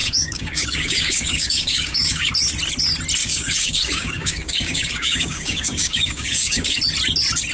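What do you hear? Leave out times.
A flock of budgerigars chattering: many birds chirping and warbling at once in a dense, unbroken stream.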